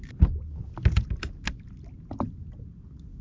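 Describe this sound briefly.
Water lapping and sloshing against a jet ski's hull, with scattered knocks and clicks from fish and gear being handled on board.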